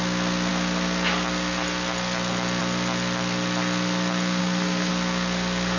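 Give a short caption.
Steady electrical hum with faint hiss from the room or recording setup; no other sound stands out.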